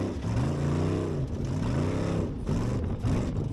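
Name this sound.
racing buggy engine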